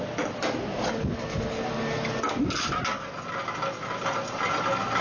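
Tomra reverse vending machine running as containers are fed in: a steady motor hum with irregular knocks and rattles.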